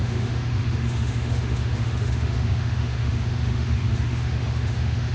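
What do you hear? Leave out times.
Steady low mechanical hum with a light hiss above it, unchanging throughout.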